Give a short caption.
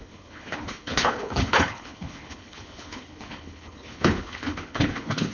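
Wombat joey scuffling and bumping about a person's feet on a rug, in two bouts of knocks and thumps.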